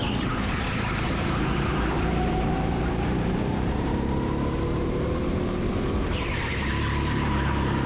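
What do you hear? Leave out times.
Go-kart engine running hard, its pitch rising and falling as the kart accelerates and slows through the corners.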